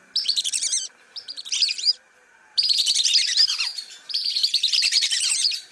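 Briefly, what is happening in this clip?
Whistling ducks calling as a flock, a lure-call recording.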